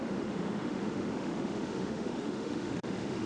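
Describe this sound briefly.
Standing DR class 01 steam locomotive 01 118 giving off a loud, steady hiss of steam.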